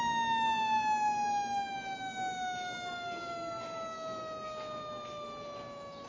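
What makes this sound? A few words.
siren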